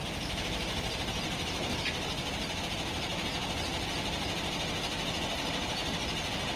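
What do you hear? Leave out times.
JCB backhoe loader's diesel engine running steadily under load while the backhoe digs sand.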